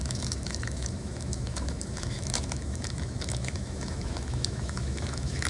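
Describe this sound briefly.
Foil Pokémon booster pack wrapper crinkling as it is handled and opened, with many small irregular crackles and clicks throughout.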